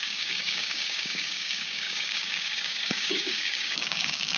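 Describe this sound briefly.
Pieces of walleye fillet sizzling as they fry in a pan, a steady hiss with scattered light clicks.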